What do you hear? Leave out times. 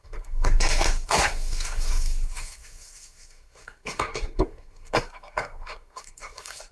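A cardboard trading-card hobby box torn open and its foil-wrapped packs handled.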